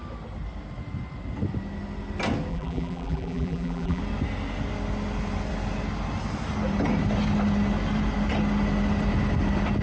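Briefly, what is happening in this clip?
Volvo EC140 crawler excavator running.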